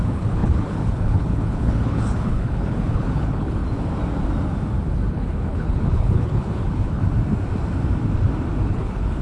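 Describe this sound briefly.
Wind buffeting a GoPro's microphone: a loud, unbroken low rumble that swells and dips with the gusts.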